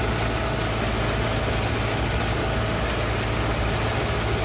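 Tractor diesel engine running steadily under load, with a strong low hum, heard from inside the cab while pulling a working manure spreader.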